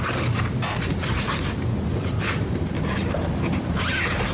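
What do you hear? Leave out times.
Foam sponge rustling and scraping under the fingers as it is stitched onto an air-filter frame, with thread drawn through the foam in short, irregular rasping scratches.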